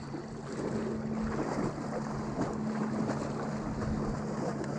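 Open-water ambience: wind buffeting the microphone over shallow river water lapping and splashing lightly around the wading anglers, with a steady low hum underneath.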